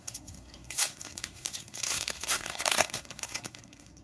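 Foil wrapper of a Pokémon trading card booster pack crinkling and tearing as it is opened, loudest about a second in and again between two and three seconds, then dying away near the end.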